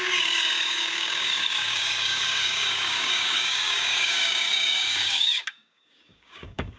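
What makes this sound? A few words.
jigsaw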